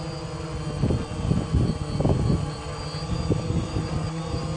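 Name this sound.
drone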